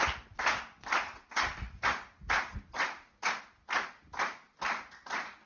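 Audience clapping in a steady unison rhythm, about two claps a second.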